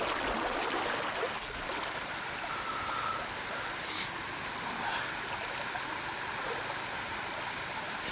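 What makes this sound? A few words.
river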